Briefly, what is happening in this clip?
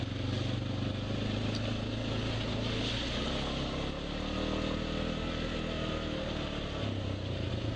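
Single-cylinder four-stroke ATV engine running under way.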